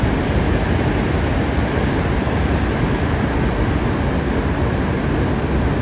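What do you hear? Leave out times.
Heavy surf breaking and washing up the beach, a steady unbroken noise, with wind rumbling low on the microphone.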